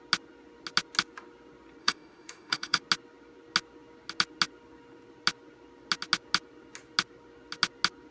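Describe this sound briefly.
Plastic control buttons on a computer monitor clicked over and over, often two or three presses in quick succession, as the on-screen menu's settings are stepped through. A steady faint hum runs underneath.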